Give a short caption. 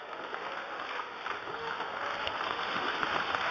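Large audience applauding.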